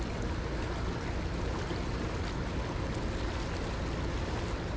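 Steady rush of a fast, shallow creek riffle, with wind buffeting the microphone and adding a low rumble.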